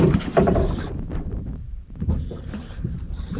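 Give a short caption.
Irregular knocks, clatter and handling noise aboard a small fishing boat as a landed snapper and gear are handled.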